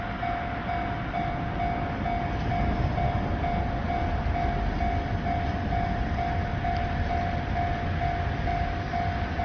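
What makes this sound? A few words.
train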